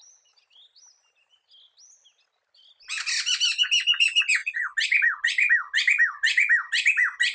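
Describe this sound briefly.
Poksay mantel laughingthrush singing.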